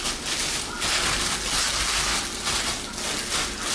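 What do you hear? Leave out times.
Plastic oven bag rustling and crinkling in the hands as it is gathered and twisted shut.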